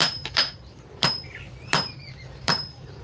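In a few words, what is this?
hammer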